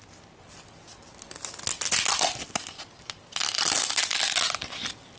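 Hook-and-loop (Velcro) backing of a PVC morale patch being peeled off a loop panel: two ripping pulls, the second longer.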